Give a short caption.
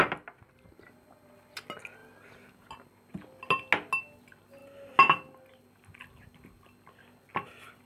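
A metal spoon clinking and scraping against ceramic bowls and a plate while food is served.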